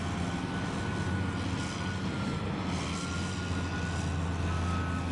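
Caterpillar hydraulic excavator running steadily: a low diesel drone with a thin high whine that wavers slowly in pitch.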